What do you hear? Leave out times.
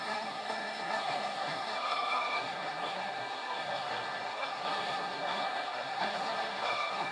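Router on a homemade CNC machine running steadily, its V-bit carving a Corian tile in the deep roughing (hog-out) pass. Short higher tones come and go several times over the steady motor sound.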